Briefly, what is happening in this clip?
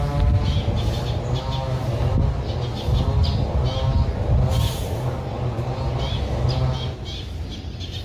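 Kittens meowing.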